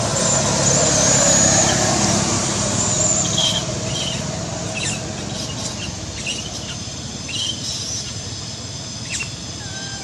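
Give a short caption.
Motor vehicle on a road passing by.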